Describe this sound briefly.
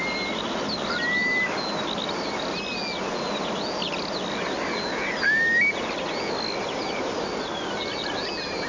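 Outdoor birdsong: many birds chirping and calling over a steady background hiss.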